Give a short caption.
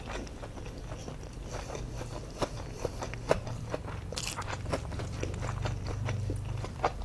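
A person chewing and biting crispy fried chicken and rice, with irregular crunches and small wet mouth clicks.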